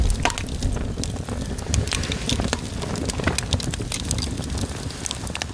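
Wood bonfire crackling and popping in irregular sharp snaps, with one loud pop about half a second in, over a low rumble. The sound fades out at the very end.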